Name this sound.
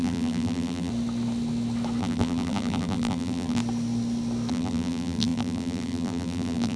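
dog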